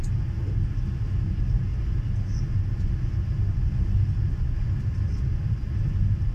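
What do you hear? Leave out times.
Passenger train running at speed, heard from inside the carriage as a steady low rumble.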